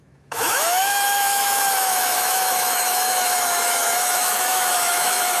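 DeWalt battery-powered chainsaw switched on about half a second in, spinning up at once to a steady high whine as its chain cuts into a log.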